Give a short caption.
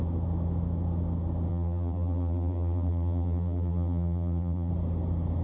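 Cabin noise beside the six-bladed propeller of a Bombardier Dash 8 Q400 turboprop during descent: a loud, steady low drone with a deep hum.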